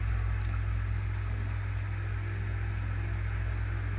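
Steady low hum with an even faint hiss, unchanging throughout: background room noise with no distinct event.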